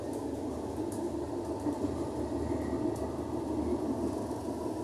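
Steady rumble of a moving passenger train heard from inside a medium-distance (Media Distanza) coach, running along the track, with a few faint clicks.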